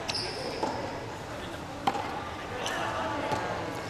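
Racket-sport rally: rackets striking the ball and the ball bouncing on a wooden hall floor, several sharp hits at uneven intervals with the loudest about halfway through. Players' voices run underneath.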